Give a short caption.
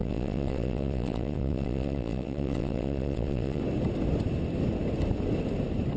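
Loud, steady wind buffeting and rumble on a helmet-mounted GoPro Hero 2 as a mountain bike rolls fast down a dirt track, with faint ticks of gravel under the tyres.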